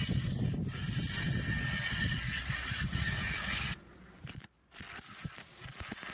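Stick-welding arc crackling as the electrode burns along a steel joint. It breaks off about four seconds in, goes almost silent for a moment, and the arc is struck again about a second later.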